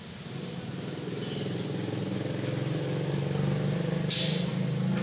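An engine running steadily with a pulsing low rumble that grows louder, and a short hiss about four seconds in.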